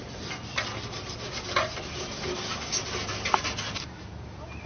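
An abrasive scuff pad is rubbed back and forth along the inner edge of a new Jeep Wrangler YJ windshield frame, scuffing the surface so the urethane adhesive will bond. The rough scraping stops about four seconds in.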